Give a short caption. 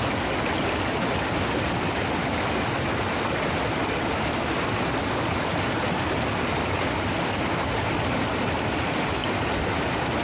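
Muddy floodwater of a stream rushing steadily, a constant even wash of water noise. One sharp click stands out late on.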